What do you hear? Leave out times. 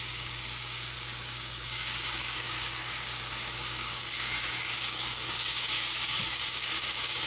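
Thin-sliced beef brisket in a soy-sauce marinade sizzling as it is stir-fried in hot oil in a frying pan over high heat.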